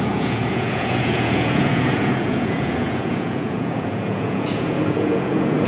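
Dry-erase marker writing on a whiteboard: a few brief, scratchy strokes, over a steady background rumble of room noise.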